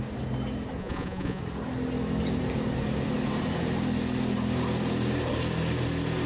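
Steady low hum of a running motor, even in pitch throughout, with a few faint clicks over it.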